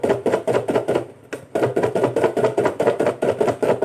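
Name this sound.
plastic container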